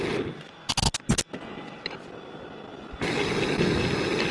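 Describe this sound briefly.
Wood lathe spinning a melted-crayon vase blank while a hollowing tool scrapes out its inside. The cutting comes and goes in several stretches, with quieter gaps between them that hold a few sharp clicks.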